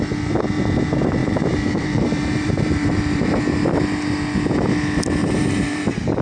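SUV engine running hard at a steady pitch while climbing soft sand, with wind noise on the microphone; the steady engine note drops away about five and a half seconds in.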